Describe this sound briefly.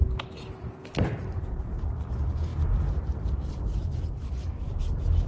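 Hands dividing and rolling soft dough on a board.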